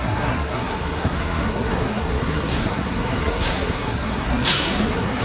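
Passenger train running on the rails: a steady rumble of wheels and track, with a few short hissing bursts in the second half.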